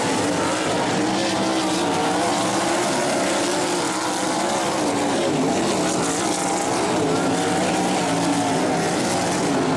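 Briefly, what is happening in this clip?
Several racing engines running together in a race, their pitches continually wavering up and down as the vehicles accelerate and lift, with no single sudden event.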